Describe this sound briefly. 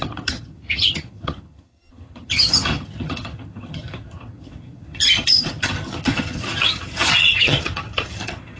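Plastic swing-top waste-bin lid flapping and clattering as a small green parrot pushes and plays with it: a run of light clicks and taps with a dozen or so short, sharp high squeaky notes.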